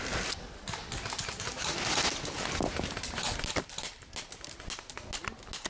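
Irregular clicks and crackles of dry leaf litter and gear as a prone player in a ghillie suit shifts position. The sound is quieter from about three and a half seconds in, with only scattered small clicks.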